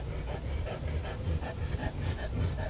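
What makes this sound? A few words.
dog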